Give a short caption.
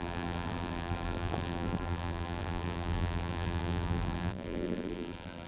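Four Yamaha outboard engines running as the boat is manoeuvred, a steady low rumble with water churning and wind noise on the microphone.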